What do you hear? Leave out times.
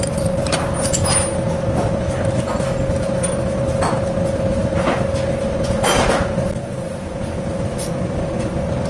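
Scattered light clicks and knocks of a tool and parts being handled at the front of an engine block.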